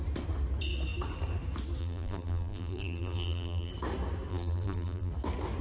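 Tennis balls struck by racquets in a doubles rally on an indoor hard court, several sharp pops echoing in the hall, the loudest near the end. Between the hits come short high squeaks of sneakers on the court, over a steady low hum.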